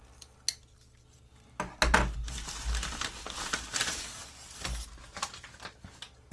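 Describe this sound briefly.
A white padded paper mailer envelope being torn open and crinkled by hand, in two spells of rustling with a pause between. Several dull knocks sound as the package is handled on a wooden table.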